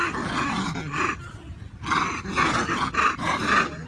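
Macaques screaming harshly in a fight, in two runs of raspy cries of a second or more each with a short gap between.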